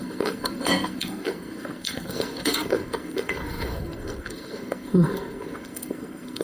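Metal spoon clinking and scraping against a ceramic plate as salad dressing is scooped up, in scattered light clicks. A short low voice murmur about four and a half seconds in.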